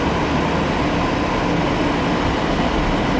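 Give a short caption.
Steady road and engine noise heard from inside a car driving through a tunnel.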